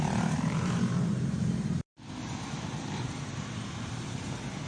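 Street traffic noise with a motor vehicle's engine running close by. It breaks off suddenly about two seconds in and gives way to quieter, steady street noise.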